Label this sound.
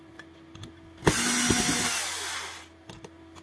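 electric screwdriver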